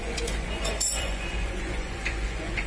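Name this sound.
car suspension work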